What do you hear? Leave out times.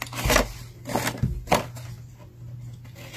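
Small scissors snipping through patterned paper in a series of short cuts.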